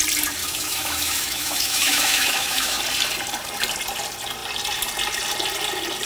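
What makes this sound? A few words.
pouring water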